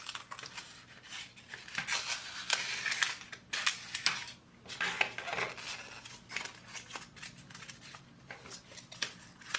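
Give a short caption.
A utility knife blade slicing through thermocol (polystyrene foam) plates, in short runs of cutting strokes with brief pauses between. A faint steady low hum runs underneath.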